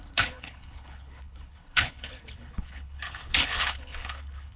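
Steel shovel and hoe scraping and chopping through a heap of gravel and cement being mixed by hand for concrete: sharp gritty strokes about half a second in and at two seconds, and a longer grating scrape a little after three and a half seconds.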